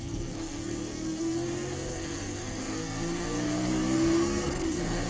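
Chevrolet Nova race car's engine heard from inside the cockpit, a steady drone through a slow corner that rises in pitch over the second half as the car accelerates out.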